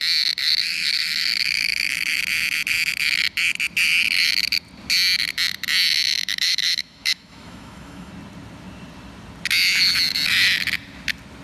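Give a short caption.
Male cicada held in the hand, buzzing loudly from its abdominal tymbals.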